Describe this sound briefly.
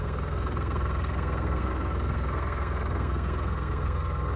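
Engine running steadily with a deep, rumbling drone.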